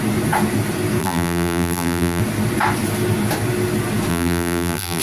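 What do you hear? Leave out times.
Kitchen clatter: a few light clinks and knocks of utensils and dishes.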